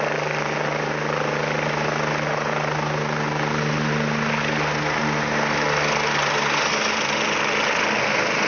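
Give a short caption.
Eurocopter EC145 twin-turbine helicopter coming in to land and running on the helipad: steady rotor beat with a high turbine whine.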